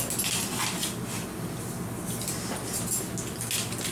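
Scattered light clicks and taps of hands handling and posing a Hot Toys 1/6-scale War Machine Mk IV action figure, its plastic and diecast parts and joints knocking as the arms are moved.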